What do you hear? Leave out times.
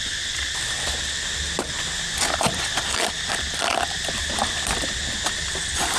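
Insects keep up a steady high-pitched drone throughout.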